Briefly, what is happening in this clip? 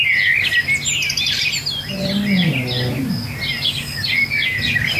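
Birds chirping and warbling in a busy, continuous chorus.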